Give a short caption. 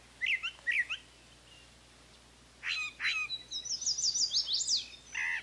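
Brown thrasher singing: a long string of short, varied, whistled and chirping phrases, each separated by brief pauses.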